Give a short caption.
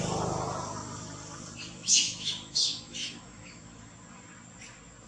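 A motor vehicle passes.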